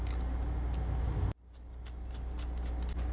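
Light, scattered clicks and rustles of wire ends and small plastic electrical parts being handled, over a steady low hum. The sound cuts out abruptly a little under one and a half seconds in and fades back up.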